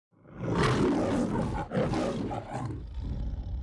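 The MGM studio logo's lion roaring: a run of rough roars starting about half a second in, with two short breaks between them, ending abruptly.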